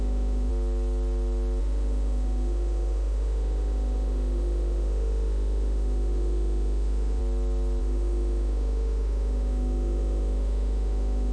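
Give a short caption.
Steady electrical mains hum: a low drone with a ladder of higher overtones and nothing else, the bare soundtrack of a transferred silent cine film.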